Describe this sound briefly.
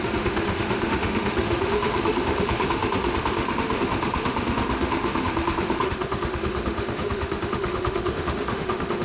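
VST power tiller's single-cylinder diesel engine being started: a few sharp knocks of cranking.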